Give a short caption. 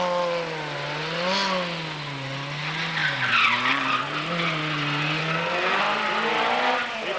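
Talbot Samba Rallye rally car engine held at high, steady revs as it approaches.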